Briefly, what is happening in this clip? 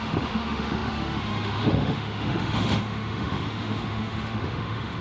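Swaraj tractor diesel engine running under load while pulling a loaded trolley.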